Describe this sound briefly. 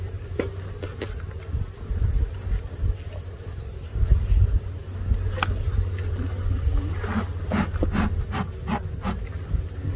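Honeybees buzzing around an open Langstroth hive as a steady low hum, with scattered knocks and clicks as hive parts are handled.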